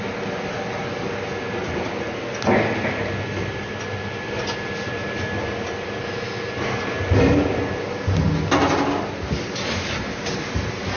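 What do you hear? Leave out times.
Steady ventilation hum inside a railway coach, with scattered knocks and footsteps on the coach floor as someone walks the aisle.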